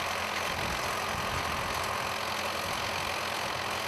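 Tractor engine running steadily while it pulls a vegetable seedling transplanter, with a constant even noise over it.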